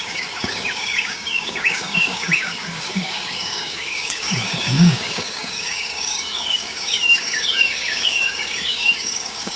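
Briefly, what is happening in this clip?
Savanna bush chorus: a steady high insect drone with many short chirping calls throughout.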